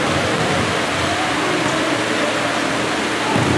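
Steady hiss of background noise in a basketball gym during a game, with faint voices in the mix and a brief high chirp near the start.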